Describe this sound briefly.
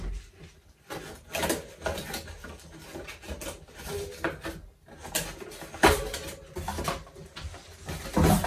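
Packaging being handled while a bicycle front wheel is unwrapped: irregular rustling and scraping with scattered knocks.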